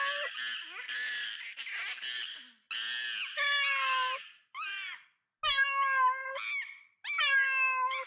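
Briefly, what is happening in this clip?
Kitten meowing over and over.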